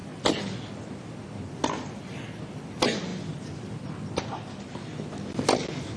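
Tennis rally: a ball struck back and forth by rackets, with about five sharp hits spaced roughly a second and a quarter apart, each with a brief ring of the strings, over a steady background hiss.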